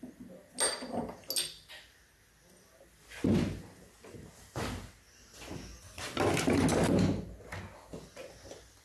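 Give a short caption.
Irregular knocks and clunks, with short bouts of clattering, like objects being picked up and set down.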